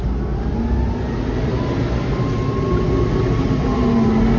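Vehicle engine running at idle: a steady low rumble with a faint hum that rises slightly near the end.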